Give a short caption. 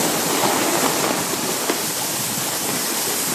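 Wind buffeting the microphone over a steady rushing hiss of packed snow scraping under sliding boards, swelling and easing through the run.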